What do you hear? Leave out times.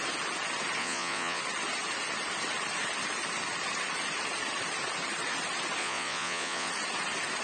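Small waterfall splashing steadily: thin streams of water falling onto rock and into a shallow pool, an even hiss and splash with little deep rumble.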